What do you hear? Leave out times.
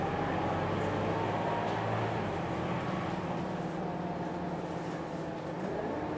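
Single-deck city bus driving, heard from inside the passenger cabin: a steady engine and drivetrain drone with a whine that drifts in pitch, over road noise.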